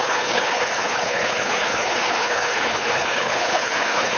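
John Deere farm tractor's engine running hard under load while pulling a weight-transfer sled, a loud steady drone with a held whine that drops slightly near the end.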